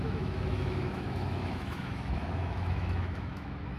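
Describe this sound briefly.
Several school bus engines running hard as the buses race round the track, a low drone whose pitch shifts up and down, with people's voices talking over it.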